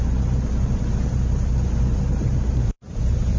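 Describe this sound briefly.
Fishing boat's engine running with a steady low rumble, mixed with wind on the microphone and sea wash.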